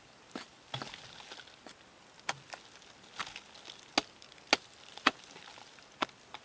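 A blade chopping into the trunk of a cashew tree: about a dozen sharp strikes at an irregular pace, the loudest in the second half, cutting away bark and borer-eaten wood to reach the worms inside.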